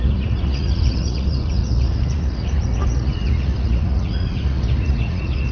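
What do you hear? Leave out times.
Electric trolling motor running steadily with a low hum as the boat moves.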